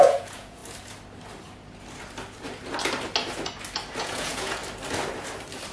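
Crinkly rustling of plastic wrapping and paper as wrapped items are lifted out of a cardboard box, in irregular crackling bursts that are busiest in the middle. A brief voice sound comes right at the start.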